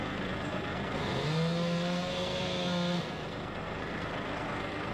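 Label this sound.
chainsaw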